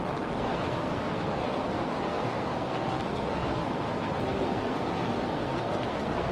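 A steady, even hiss of outdoor background noise with nothing distinct standing out.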